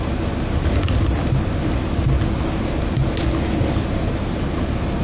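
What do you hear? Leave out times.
Typing on a computer keyboard: irregular key clicks in short runs, over a steady low hum.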